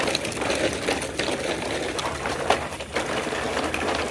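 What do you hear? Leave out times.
Plastic toy dump trucks rolling over loose river pebbles: a continuous crunching rattle of stones under the wheels, made of many small clicks.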